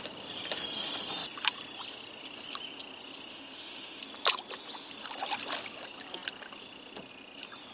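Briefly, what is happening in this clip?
Kayak paddling: water dripping and splashing off the paddle blades with scattered sharp knocks, over a steady high insect drone that breaks off briefly a few times.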